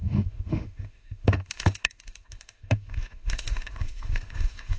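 A player running through grass and brush with a body-worn camera: irregular footfalls, sharp clicks and knocks of gear, and a steady low rumble of movement on the microphone.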